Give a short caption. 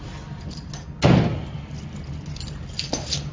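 A bunch of keys jangling, among several sharp knocks and clicks.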